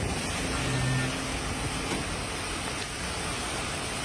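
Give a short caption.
Steady rush of sea water churned by a moving ship's bow wave and wake, with wind on the microphone.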